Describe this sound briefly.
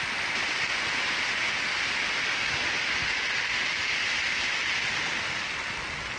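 Rainwater runoff rushing over bare rock in a seasonal arroyo.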